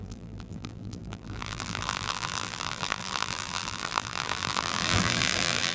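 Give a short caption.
A wood fire crackling with scattered sharp pops.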